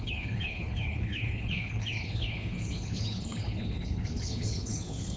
Beselich, Niedertiefenbach, Waldteich / pond in forest - Ton, evening in spring
little pond in the forest, spring, this area is called Ton (clay), from former clay mining.
evening birds, party sound, planes and cars in the distance. i remember this place to be more quiet. this memory may be wrong.
Germany, 2 June 2010, 21:55